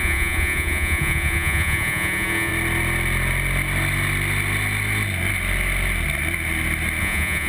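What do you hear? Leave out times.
Motorcycle engine accelerating through the gears: its pitch climbs and drops back at each of a few upshifts, over a steady rush of wind noise.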